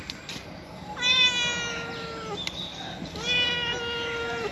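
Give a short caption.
Domestic cat meowing.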